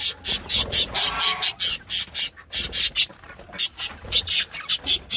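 A flock of budgerigars chattering while they feed: a dense run of short, high chirps from several birds at once, with a brief warble a second or so in. The chatter thins out a little about halfway through.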